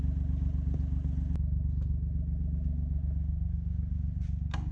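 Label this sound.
utility vehicle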